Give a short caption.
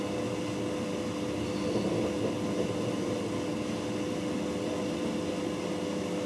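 Steady running noise inside a moving passenger train carriage, a rolling rumble and hiss.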